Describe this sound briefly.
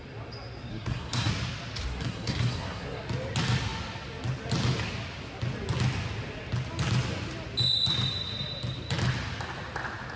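Volleyball play in a large, echoing sports hall: the ball struck and bouncing on the court, short high squeaks of shoes on the floor, and players' voices and shouts.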